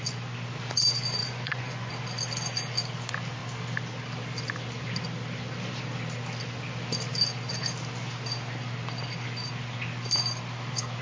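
A cat playing with a feather wand toy on carpet: several short bursts of high tinkling and a few light taps, over a steady low hum.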